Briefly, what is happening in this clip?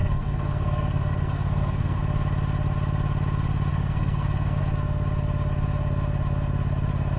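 Triumph Speed Twin 1200's 1200 cc parallel-twin engine running through its stock exhaust at a steady engine speed, its pitch holding without rising or falling.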